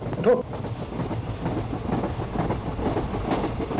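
Steady running noise of a moving train on the rails. It opens with two short vocal sounds, about half a second apart.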